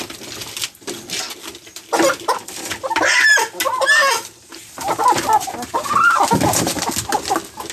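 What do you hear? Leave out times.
Young chickens clucking and squawking as they are held by the legs and put into a coop.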